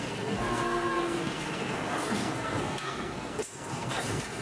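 Factory machinery running: a loud, steady mechanical din with a fast clatter, and a brief steady whine about a second in.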